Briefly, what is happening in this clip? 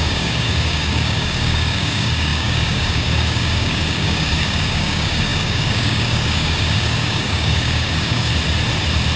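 Avro Lancaster's four Merlin V12 engines running steadily together on the ground during an engine run, with no change in speed.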